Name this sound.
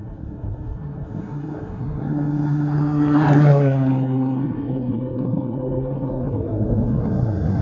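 car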